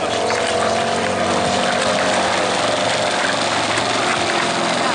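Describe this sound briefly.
Small outboard motor on an inflatable dinghy running steadily as the dinghy motors away.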